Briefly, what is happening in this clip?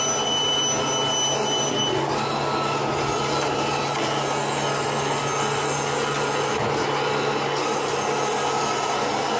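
Small robot vacuum cleaner running with a steady whirring hum.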